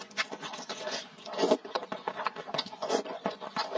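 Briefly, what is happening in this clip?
Food-preparation handling noises: a dense run of scrapes and clicks, louder and softer by turns, over a faint steady hum.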